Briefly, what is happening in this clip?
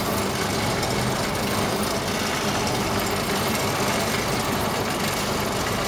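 Continuous biomass carbonization furnace for coconut shell running: a loud, steady machine drone with a low hum, unchanging and without knocks or pauses.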